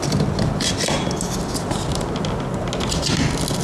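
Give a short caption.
Small plastic and metal clicks and handling rattles as a fiber optic LC connector and an SFP transceiver module are unplugged from a mini fiber media converter.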